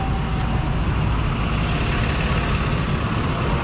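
Truck engine idling: a steady, unchanging low rumble.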